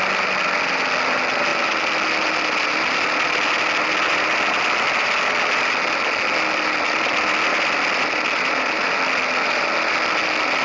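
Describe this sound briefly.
KTM 1050 Adventure's V-twin engine running under way, mixed with steady wind and road noise picked up right beside the engine and exhaust header. The engine pitch wavers slightly with no break or gear change standing out.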